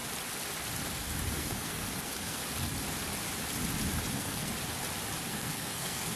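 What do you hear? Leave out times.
Steady rain pouring down in a thunderstorm.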